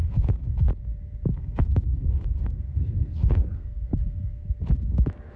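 A run of irregular sharp knocks, two or three a second, over a steady low rumble.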